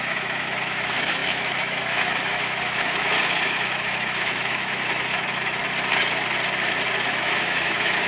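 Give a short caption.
Walk-behind mini corn combine harvester running in the field: its small engine holds a steady note under the constant noise of maize stalks being fed in and snapped as ears are stripped into the hopper.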